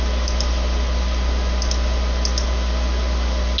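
A few faint, short computer mouse clicks, some in quick pairs, over a steady low electrical hum.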